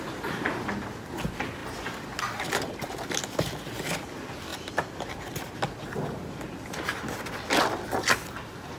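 Paper handling at a desk: workbook and notebook pages being turned and rustled, with small scattered taps and clicks of stationery. A few louder rustles come near the end.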